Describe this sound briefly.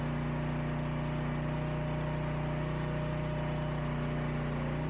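Huayee SHY360 mini skid steer's engine running steadily while its hydraulics lift a 500-pound load of rock bags.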